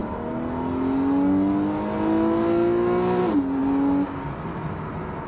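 Porsche 911 (991) Carrera 4's naturally aspirated flat-six with sport exhaust, heard from inside the cabin under hard acceleration: the note climbs steadily in pitch for about three and a half seconds, drops sharply, then gets quieter as the throttle eases.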